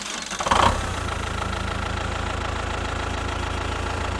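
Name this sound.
tractor engine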